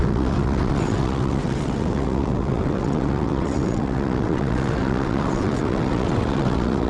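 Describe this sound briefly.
Wind buffeting the microphone over the steady rush of surf.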